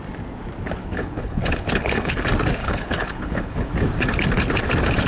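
Kona Blast hardtail mountain bike rattling down concrete steps: quick knocks and clatter several times a second as the wheels drop off each step, over a low rumble.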